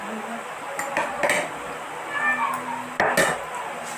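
Metal spoon and fork clinking and knocking against a plate while eating, a few sharp clicks about a second in and two more past three seconds.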